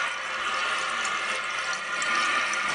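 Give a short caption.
Original float-operated ballcock of a 1991 Artesian Aquamiser toilet refilling the tank after a flush: a steady rushing hiss of water with a faint steady whine in it.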